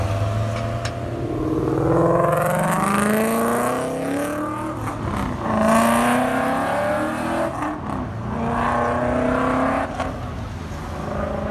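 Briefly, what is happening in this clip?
Cars accelerating hard one after another, each engine rising in pitch in sweeps that break and restart lower as it shifts.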